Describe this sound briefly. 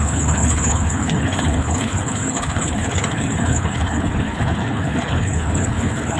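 Hino heavy vehicle's diesel engine running steadily under way, mixed with road noise, heard from inside the cab, with a steady high hiss over it.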